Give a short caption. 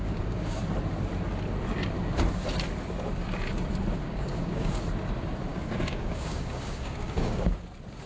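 An off-road vehicle driving over a sandy desert track, heard from inside the cabin: a steady low engine and tyre rumble with occasional knocks and rattles from the bumpy ground.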